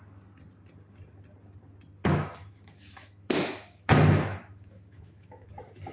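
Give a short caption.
Palms slapping and pressing a large round of flatbread dough on a wooden board.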